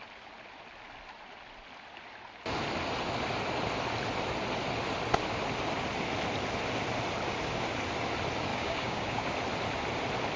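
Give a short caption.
A faint, steady hiss.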